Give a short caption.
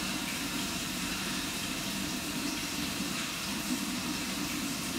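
Steady rushing of tap water running through a filter pump (water aspirator) that draws a vacuum on a Büchner flask, while a water sample is poured into the Büchner funnel and sucked through the filter paper.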